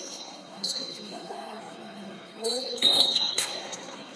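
Basketball sneakers squeaking on a hardwood gym floor: several short, high squeaks, the longest and loudest about three seconds in, with a sharp knock just after it.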